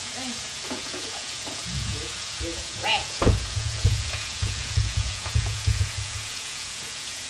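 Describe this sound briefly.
Lamb chops sizzling steadily as they fry in a pan.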